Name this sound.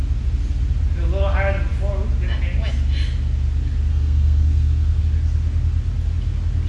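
rumble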